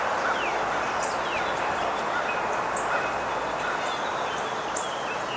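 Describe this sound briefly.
Several wild birds calling over a steady noisy background: many short falling chirps and, at times, quick rattling runs of even notes.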